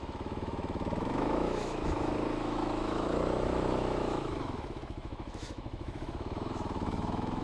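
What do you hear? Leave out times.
Kawasaki KLR250 single-cylinder four-stroke engine, ridden off-road, revving up and down.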